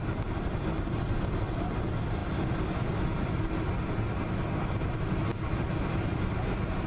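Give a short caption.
Steady cabin noise of a Boeing 747-400 taxiing, its jet engines running evenly at low thrust and heard through the fuselage.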